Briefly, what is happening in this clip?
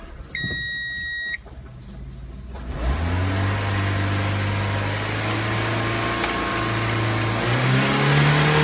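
A Renault Scenic II's 1.4-litre K4J four-cylinder petrol engine. Two short dashboard warning beeps come first.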